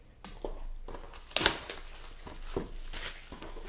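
Clear plastic card packaging crinkling and clicking in the hands: a string of irregular crackles, the sharpest about one and a half seconds in.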